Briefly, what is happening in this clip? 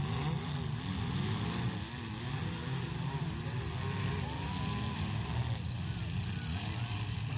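Engines of many compact demolition-derby cars running and revving at once, pitch rising and falling as they accelerate and back up, with occasional crunches as cars ram each other.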